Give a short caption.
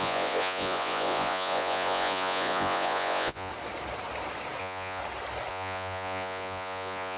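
Stream water flowing.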